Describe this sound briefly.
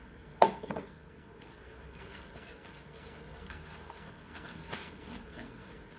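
Wire whisk stirring desiccated coconut into a butter-and-egg batter in a plastic bowl: light, irregular clicks and scrapes.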